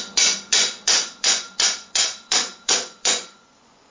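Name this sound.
knocking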